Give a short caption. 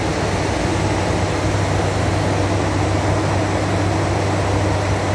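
ATR 72-500 turboprop in flight, heard from inside the cockpit: a steady low drone from the propellers and engines over a constant hiss of airflow and cabin air.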